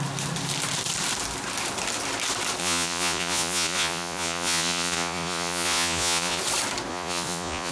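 Plastic poly mailer bag crinkling and rustling as it is pulled open and rummaged through, with a sheet of paper crackling as it is taken out near the end.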